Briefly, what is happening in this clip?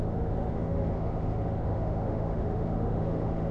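Steady tyre and road noise with a low engine hum from a car cruising at highway speed, heard inside the cabin. A faint whine creeps slowly higher in pitch.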